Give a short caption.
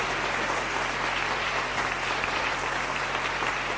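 Congregation applauding.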